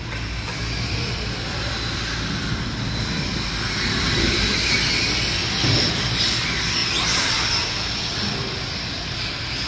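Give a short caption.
Electric RC cars running laps, their motors whining up and down in pitch over a steady rush of tyre noise. A steady low hum sits underneath.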